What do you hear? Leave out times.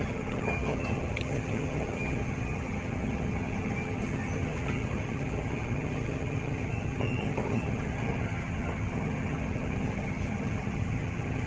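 Hankyu 8300 series electric train heard from the cab, running and pulling into a station. There is a continuous rumble and a steady electrical hum.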